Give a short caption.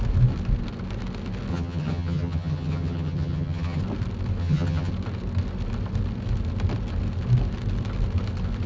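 Car driving in the rain, heard from inside the cabin: a steady low rumble of tyres on the wet road under a hiss of rain.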